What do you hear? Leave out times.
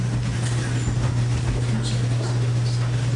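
A loud, steady low hum with no change in pitch or level, over faint voices and people moving about.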